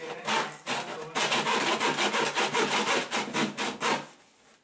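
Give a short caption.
Hand saw cutting through the edge of a round tank bottom.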